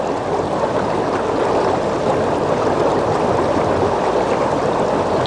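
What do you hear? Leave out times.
River water flowing with a steady rushing sound.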